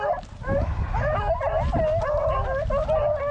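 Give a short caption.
A pack of rabbit hounds baying together in full cry on a freshly jumped rabbit, many overlapping yelps and bawls running on without a break.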